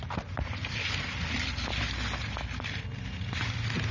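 Rustling of radish leaves and stems as a hand pushes in among the plants and grips them, with a few short sharp clicks of handling.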